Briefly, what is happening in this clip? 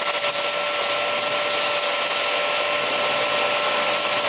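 Homeika P10 cordless stick vacuum running on a hardwood floor as it picks up crushed pita chips: a steady motor whine over a rush of air, slowly growing louder as the floor head passes closer.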